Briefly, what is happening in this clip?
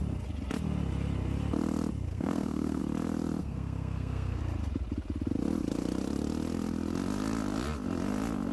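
Dirt bike engine running as the bike is ridden, its pitch rising and falling with the throttle.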